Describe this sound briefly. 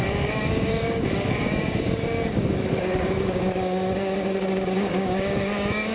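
KZ2 kart's 125cc two-stroke gearbox engine at race speed, heard onboard.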